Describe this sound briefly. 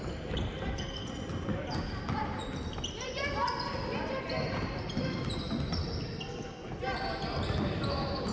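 A basketball bouncing on a hardwood court during play, with players and spectators calling out indistinctly, all echoing in a large hall.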